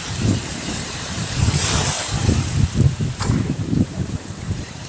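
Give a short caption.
Small Black Sea waves breaking and washing over the shore right at the water's edge.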